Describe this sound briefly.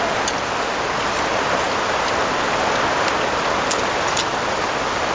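Steady rain hiss with a few faint sharp ticks scattered through it.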